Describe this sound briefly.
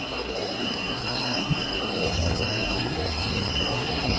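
H5 series Shinkansen train pulling slowly into the platform, a steady high-pitched squeal over a low rumble.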